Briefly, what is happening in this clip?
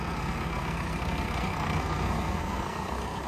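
Diesel tractor engines of a Sonalika 750 and a New Holland 3630 running steadily at low revs, with faint voices of onlookers over them.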